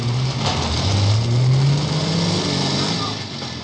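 Open staff car's engine pulling away, rising in pitch as it accelerates, then easing off and fading slightly near the end.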